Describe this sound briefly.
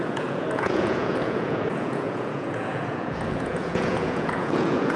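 Table tennis rally: the ball clicking off the bats and the table in short, irregular strikes, with faint voices in the background.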